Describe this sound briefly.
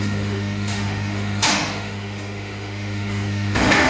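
Steady low hum from a stainless-steel bulk milk cooling tank's motor, with several metal clanks and knocks from the tank and its lid.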